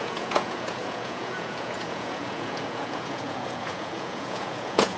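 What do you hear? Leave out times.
Steady background noise of a street-food stall, with scattered sharp clicks and knocks.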